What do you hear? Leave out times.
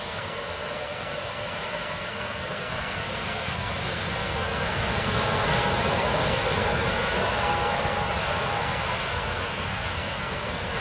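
Airliner engine noise.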